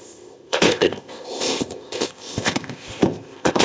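Knocks, clicks and scrapes of cardboard ammunition boxes and gear being handled on a wooden shooting bench. They start about half a second in, with several sharp knocks and rubbing between them.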